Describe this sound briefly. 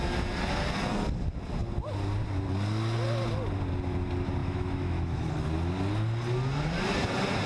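Ski-Doo Everest 500 snowmobile's two-stroke engine running under way, its pitch rising and falling again and again as the throttle is opened and eased.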